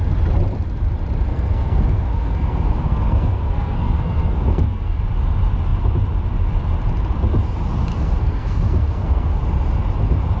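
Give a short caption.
Steady road and engine noise heard inside the cabin of a moving car, dominated by a deep, even rumble.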